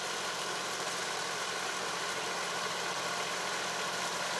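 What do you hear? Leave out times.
Farm tractor's diesel engine running steadily as it pulls a puddling harrow through a flooded rice paddy.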